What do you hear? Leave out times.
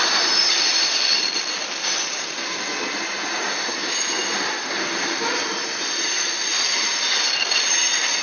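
Loaded coal hopper cars rolling slowly past, their wheels screeching loudly: several high-pitched squealing tones that come and go and shift in pitch, over the steady rumble and clatter of the cars.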